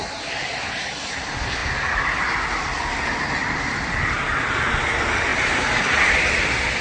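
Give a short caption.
Traffic on a wet road.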